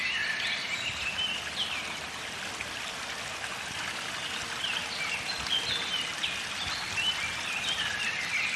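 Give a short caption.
Songbirds singing in short bursts of quick chirps and whistled phrases that come and go, over a steady rushing background noise.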